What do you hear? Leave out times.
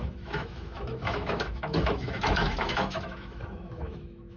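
Irregular short knocks, clicks and scrapes of cable and a fishing rod being worked through a metal ceiling grid, with faint voices now and then.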